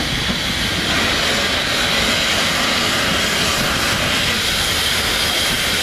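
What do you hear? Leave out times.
SECR P-class tank engine 'Bluebell' and LB&SCR E4 tank engine 'Birch Grove' double-heading a coach train into the platform: a steady hiss of steam over the rumble and clatter of wheels on the rails.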